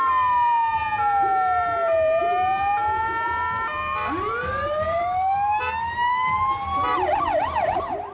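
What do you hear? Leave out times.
Police car sirens.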